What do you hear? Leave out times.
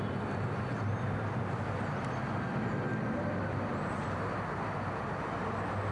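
Steady urban traffic noise: a constant low rumble of road vehicles.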